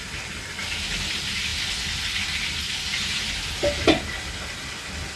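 Meat-and-cabbage cutlets sizzling in a frying pan, a faint steady hiss, with a brief knock about four seconds in.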